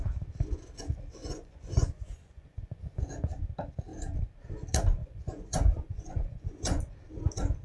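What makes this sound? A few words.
carving gouge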